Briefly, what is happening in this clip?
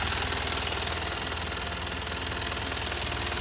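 Toyota Dyna truck's engine idling steadily.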